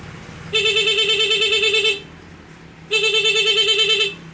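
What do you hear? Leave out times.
Scooter's disc horn sounding through an intermittent 'putus-putus' horn module: three blasts, each a rapid pulsing warble rather than a steady tone, the last one the longest.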